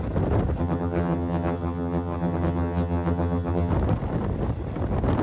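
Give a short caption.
Wind buffeting the microphone: a loud, rough rumble heaviest in the low end, going on without a break.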